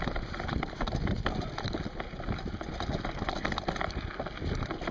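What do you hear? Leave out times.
Wind buffeting the microphone of a camera carried on a moving mountain bike, over the continuous rattle and crunch of knobby tyres on a loose, rocky gravel trail.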